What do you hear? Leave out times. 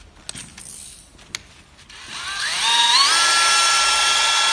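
Power drill running with a Sigma rivet nut drill adapter fitted, spinning freely with no rivet nut on the mandrel.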